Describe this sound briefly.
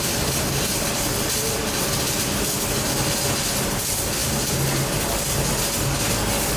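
Continuous welding-shop noise: a steady loud hiss and crackle with a faint constant whine running through it.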